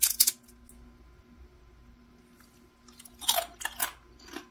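Crispy deep-fried pollock skin crackling and crunching as gloved fingers break and pick up pieces: a few short dry crunches just after the start, then a cluster of them a little past three seconds in.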